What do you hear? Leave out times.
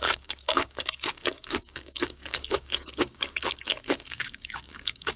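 Close-miked chewing of raw shrimp topped with flying fish roe.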